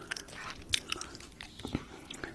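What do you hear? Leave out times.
A person chewing KFC Double Down fried chicken close to the microphone, with many irregular sharp clicks from the mouth throughout.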